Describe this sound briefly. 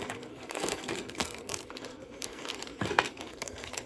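Plastic and cardboard packaging of a Beyblade set being torn and opened by hand: irregular crinkling and crackling with scattered sharp clicks.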